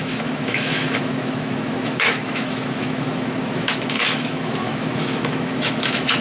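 Scattered short clicks and crackles as a balsa-sheeted foam wing is handled and flexed at its glue joint, over a steady low hum.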